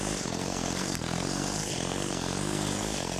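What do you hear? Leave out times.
Stihl string trimmer engine running.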